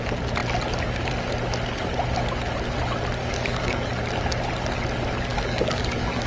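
Water from an aquarium filter's outflow pipe trickling and splashing at the tank's surface. The steady rush carries scattered small droplet ticks over a low steady hum.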